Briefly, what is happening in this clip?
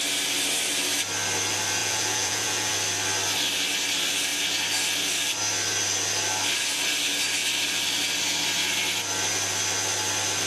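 Belt grinder running with a steady motor hum while a wrought-iron axe head is ground on the abrasive belt over its small contact wheel.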